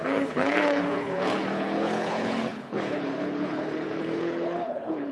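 Ford XY Falcon race car's engine accelerating hard under full throttle. Its pitch climbs, breaks sharply about two and a half seconds in, climbs again, then drops to a lower, steady note near the end.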